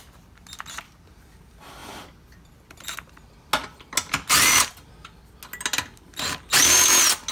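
A cordless impact driver running the bolts on a small engine's cylinder head in several short bursts, the two loudest about two seconds apart, each with a high motor whine. A few light clicks of metal come before.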